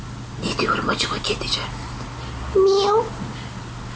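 Soft breathy, whisper-like sounds, then about three seconds in one short meow of about half a second, steady in pitch.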